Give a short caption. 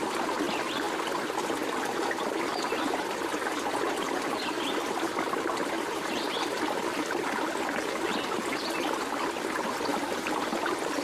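Steady flowing and trickling of river water over a shallow stretch.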